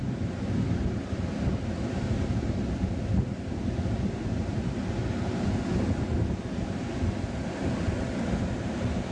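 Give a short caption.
Wind buffeting the camcorder microphone in loud, rumbling gusts, over the steady wash of ocean surf breaking on the beach.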